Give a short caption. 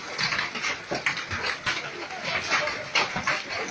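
Large hailstones falling with heavy rain, clattering against cars and pavement in dense, irregular hits.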